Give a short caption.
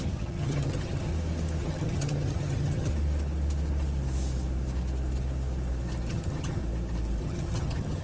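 Range Rover P38 driving over a rough grass field track, heard from inside the cabin.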